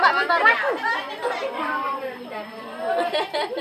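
Overlapping chatter of several women talking at once.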